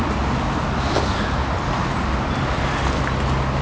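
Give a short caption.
Steady road traffic.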